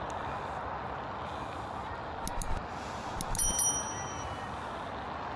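Steady wind and tyre noise from riding a bicycle along a paved path. About two and a half seconds in come a few sharp metallic clicks, then about a second later a bicycle bell dings a few times and rings on briefly.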